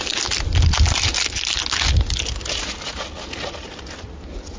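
Foil wrapper of a Pokémon card booster pack being torn open and crinkled by hand, a quick run of crackly tearing and crinkling that fades out after about two and a half seconds.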